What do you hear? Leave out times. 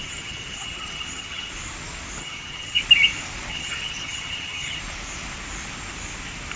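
Outdoor ambience.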